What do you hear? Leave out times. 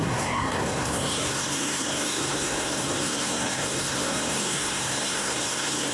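CNC woodworking router's spindle cutting timber, a high whine over the steady hum of the machine and its dust extraction.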